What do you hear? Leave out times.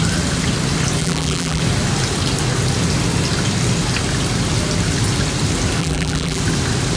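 Water running steadily, with scattered small drips and splashes.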